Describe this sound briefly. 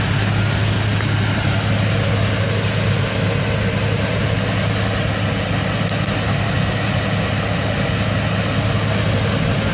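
Ford E450 chassis's 6.8L V10 gas engine idling with a steady low hum.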